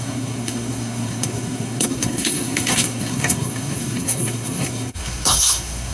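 Mostly near silence with a steady low hum, then from about two seconds in, faint light taps and paper rustles as a clear plastic grid ruler and a pen are handled and lifted off a scrapbook page.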